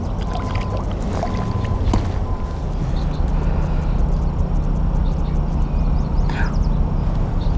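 Water moving around a float tube with a steady low rumble while a largemouth bass is let go, and one sharp click about one and a half seconds in.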